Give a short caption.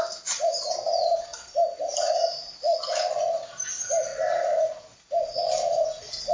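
Caged spotted doves cooing.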